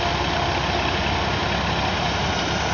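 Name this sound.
tractor thresher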